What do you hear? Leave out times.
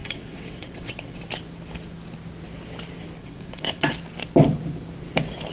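Metal tool parts being handled and fitted together: a steel bolt, a pipe spacer, washers and bronze thrust bearings slid and threaded onto a C-clamp's screw, giving scattered light clicks and short scrapes.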